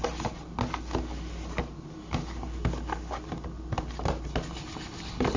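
Irregular clicks and taps of a plastic food tub being handled, its lid and sides knocked by fingers, with a cluster of louder knocks near the end.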